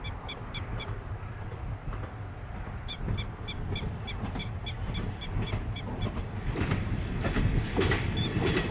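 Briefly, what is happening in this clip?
A single-car Tenryu Hamanako Railroad diesel railcar approaching and passing.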